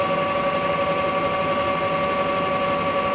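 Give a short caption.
Bell OH-58 helicopter's turboshaft engine and rotors running steadily, a constant high turbine whine over an even rush of noise.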